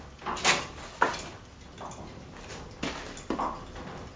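Engine-hoist lifting chain clinking and clanking against a hanging rotary engine: a handful of sharp metal knocks and rattles, the loudest about a second in, and a few more about three seconds in.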